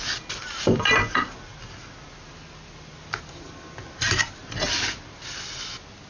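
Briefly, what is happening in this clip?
Hand-tool handling: a metal speed square and a length of timber knocking and clinking as they are set against each other, with short pencil scratches while marking the wood.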